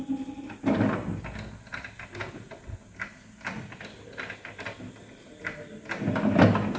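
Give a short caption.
HP Smart Tank 580 inkjet printer working through a colour test print just after its colour cartridge was unclogged.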